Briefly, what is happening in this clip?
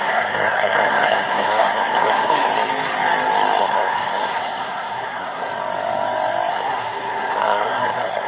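Street traffic noise.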